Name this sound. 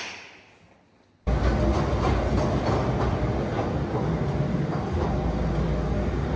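hammer, mine train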